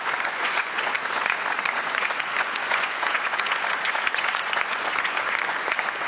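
Large audience applauding, dense steady clapping.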